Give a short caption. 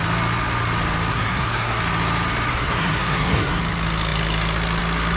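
Mahindra Arjun 605 DI tractor's four-cylinder diesel engine running steadily under load while pulling a trolley loaded with soil.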